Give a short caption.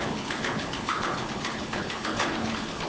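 Belliss & Morcom high-speed steam engine and its DC generator running down after being shut off.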